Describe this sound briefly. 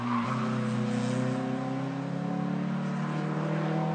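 Small hatchback competition cars driven hard through a tight cone slalom: engines revving up and dropping again and again as they accelerate, shift and brake, with tyres squealing in the corners.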